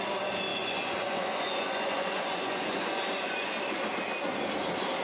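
Intermodal freight cars loaded with highway trailers rolling steadily past: the constant rumble and clatter of steel wheels on the rails, with a faint high wheel squeal.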